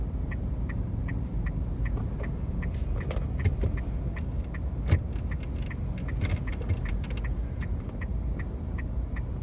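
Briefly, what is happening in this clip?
City traffic heard from inside a car held at a crossing: a steady low rumble of cars and scooters.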